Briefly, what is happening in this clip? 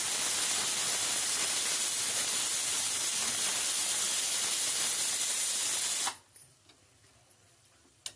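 Metal kitchen utensils clinking and knocking against pots and containers.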